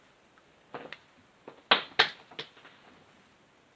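A coin being flipped and handled: a series of sharp metallic clicks and taps, a pair about a second in and the two loudest close together near the middle, then one weaker tap.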